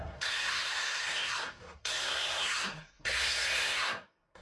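Cordless circular saw cutting plywood in three short runs of about a second each. The blade's pitch falls off at the end of each run as it spins down.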